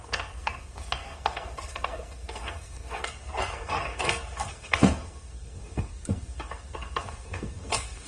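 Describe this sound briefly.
Metal clinks, clicks and short rattles of an angle grinder being assembled by hand: a cut-off wheel set on the spindle, the guard turned on its collar, and the flange nut tightened with a pin spanner.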